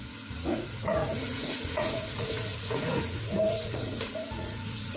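Whole garlic cloves sizzling in melted butter and olive oil in a pot while being stirred with a wooden spatula. The spatula knocks against the pot a few times.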